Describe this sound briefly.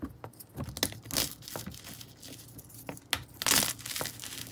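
Hands crushing and crumbling dry, dusty red-pink blocks into powder: an irregular run of crisp crunches and crackles.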